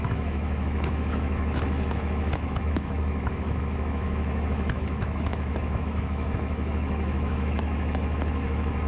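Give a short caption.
Fireworks display going off continuously: many sharp crackles and pops over a steady loud low rumble.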